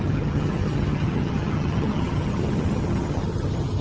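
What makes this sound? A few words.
tractor engine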